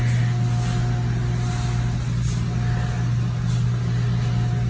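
Steady low mechanical hum with a faint thin whine above it.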